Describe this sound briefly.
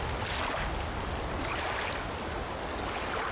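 Seashore ambience: a steady low rumble of wind on the microphone, with small waves washing against the rocks in short hissing swells at irregular intervals.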